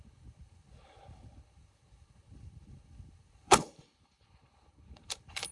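A single shot from a BSA Monarch bolt-action rifle in .30-06 about three and a half seconds in, followed a second and a half later by a quick run of sharp metallic clicks as the bolt is worked. Wind rumbles on the microphone throughout.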